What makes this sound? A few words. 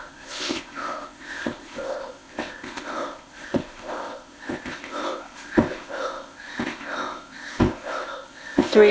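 breathing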